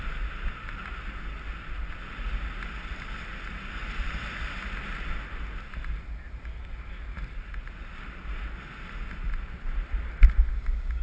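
Skis sliding over snow with a steady hiss, and wind rumbling on a GoPro's microphone. The hiss eases about five and a half seconds in, and a single sharp knock comes near the end.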